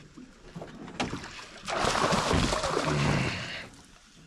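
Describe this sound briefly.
A hooked catfish on a limb line thrashing at the water's surface.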